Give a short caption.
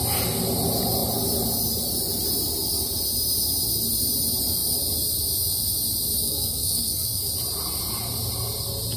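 Steady high-pitched chorus of insects singing, over the low rumble of an airplane passing overhead that slowly fades away.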